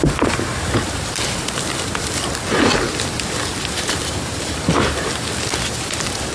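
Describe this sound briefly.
Gym chalk crushed and crumbled between fingers in a tray of loose chalk powder: scattered soft crunches and crackles.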